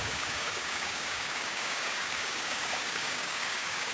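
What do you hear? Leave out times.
Small waterfall in full flow: an even, steady rush of water pouring down a rock face and splashing below.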